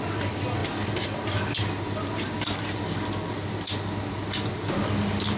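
A person eating rice and curry by hand: quiet mouth and handling sounds with a few sharp clicks, roughly one a second. A low steady hum starts near the end.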